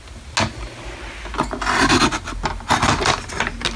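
Fiskars sliding paper trimmer cutting a strip of kraft cardstock. A sharp click is followed by the cutting head rubbing along its rail through the card, then a few sharp clicks near the end.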